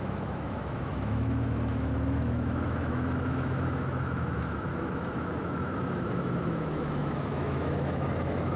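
A motor vehicle's engine running with a steady low hum over a constant hiss, a little louder from about a second in.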